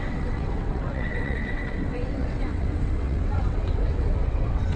Taipei, Taiwan - waiting for the train
Zhongzheng District, Taipei City, Taiwan